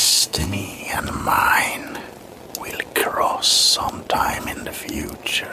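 A man whispering close to the microphone in short phrases, with sharp hissing consonants.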